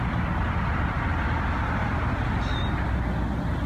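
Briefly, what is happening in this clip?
Steady low outdoor rumble.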